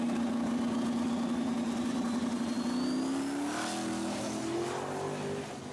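Small-tire drag race cars, a New Edge Ford Mustang and a Fox-body Mustang, with engines held at a steady high pitch on the starting line. About two and a half seconds in they launch, and the engine pitch climbs as they accelerate away down the track.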